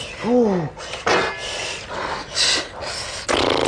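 A person's short hummed vocal sounds, rising and falling in pitch, near the start. About a second in comes a sharp knock with a brief metallic ring, and near the end a loud cough-like burst.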